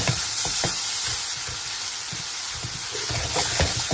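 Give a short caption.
Sliced onions, tomatoes and green chillies sizzling in a frying pan, a steady hiss.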